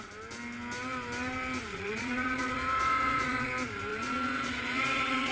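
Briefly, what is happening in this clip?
Arctic Cat M8 snowmobile's two-stroke engine running hard through deep powder, its pitch dipping and climbing back several times as the throttle is eased and opened again, over a steady hiss.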